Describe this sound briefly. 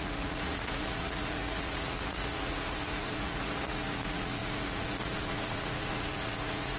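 Steady electrical hum and hiss with scattered faint clicks and pops: the background noise of an old film soundtrack transfer.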